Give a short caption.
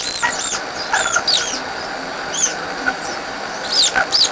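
Very young kitten meowing while being wiped with a damp cloth. A few faint, falling meows come first.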